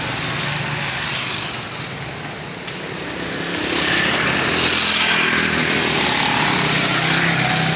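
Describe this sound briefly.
Road traffic, motorbikes and other vehicles, passing close with engines running.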